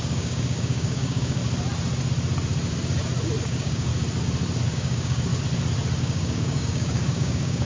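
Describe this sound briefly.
A steady low mechanical hum over an even hiss, unchanging throughout, like a running engine heard nearby.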